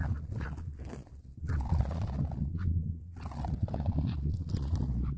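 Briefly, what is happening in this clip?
Chukar partridges calling: bouts of short, repeated chuck notes, with a steady low rumble underneath.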